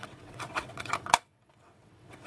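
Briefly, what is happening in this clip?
Clear plastic clamshell packaging being handled and pried open: irregular sharp clicks, snaps and crinkling of the stiff plastic.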